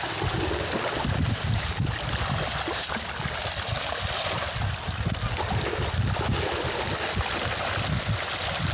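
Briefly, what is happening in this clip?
A dense shoal of rohu splashing and thrashing at the pond surface in a feeding frenzy, a continuous uneven churning and slapping of water.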